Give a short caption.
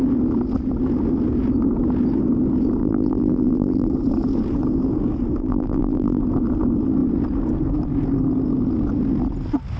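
Steady rumble of wind and road noise on a camera mounted on a moving bicycle.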